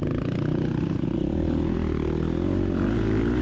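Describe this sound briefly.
Enduro dirt bike engine heard from the rider's own bike, running under way with the revs rising and falling as the throttle is worked on a muddy trail, with some rattle from the chassis.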